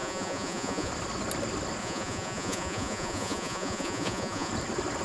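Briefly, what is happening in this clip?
Steady high-pitched chorus of insects over the hiss of running stream water.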